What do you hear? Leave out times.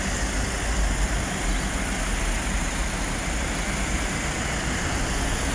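Road traffic: cars driving past on a town street, a steady low rumble of engines and tyres.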